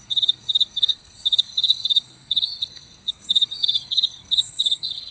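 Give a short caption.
Crickets chirping.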